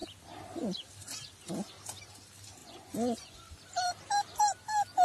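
Puppy whimpering: a few scattered short whines, then a quick run of about six higher-pitched whimpers in the last second and a half, the last one the loudest.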